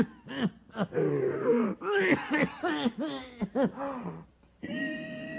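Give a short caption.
A man groaning, grunting and gasping in pain during a sudden fit.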